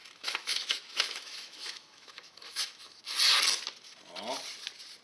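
Knife blade slicing through a hand-held sheet of printer paper, with the paper rustling and crinkling as it is handled between cuts. There are louder hissing swishes at the start and about three seconds in. It is a paper-cutting test of how sharp the edge still is after heavy kitchen use.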